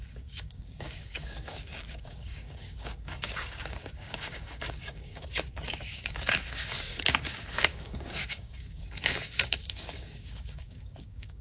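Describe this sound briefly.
Paper rustling and rubbing as hands smooth and press glued paper panels flat, with scattered short crinkles and taps from the paper being handled.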